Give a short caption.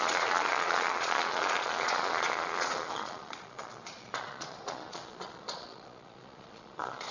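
Audience applauding in two rounds.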